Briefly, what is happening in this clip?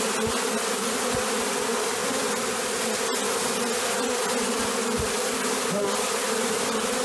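A large honeybee swarm buzzing in a steady drone, stirred up after being shaken into a swarm box, with many bees in the air around the box.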